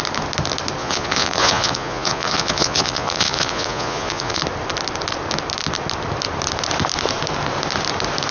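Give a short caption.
Branch wood burning in a small Bushbox LF wood stove, crackling steadily with frequent irregular sharp pops and snaps.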